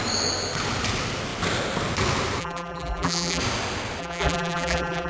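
Basketball bouncing on an indoor court during a pickup game, a few irregular thuds as players dribble, over a steady background hiss.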